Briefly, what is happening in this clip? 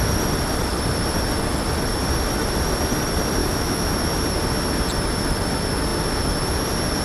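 Onboard sound of a Lanyu Raptor RC plane in flight: heavy wind rush over the camera microphone.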